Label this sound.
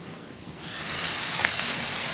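rain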